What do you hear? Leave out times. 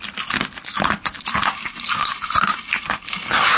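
Close-up crunching and chewing of hard candy sprinkles and small sugar candy balls, a dense, irregular run of sharp crackles and crunches.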